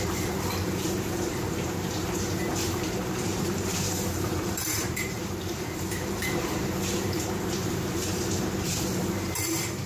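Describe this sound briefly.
Dishes and cutlery clinking and knocking as they are handled at a kitchen sink.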